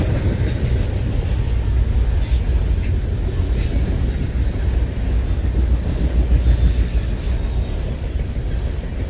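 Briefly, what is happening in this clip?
Freight train passing close by.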